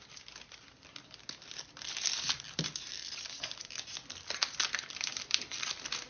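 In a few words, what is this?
card wrapper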